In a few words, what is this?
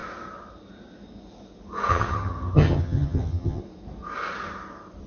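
breathing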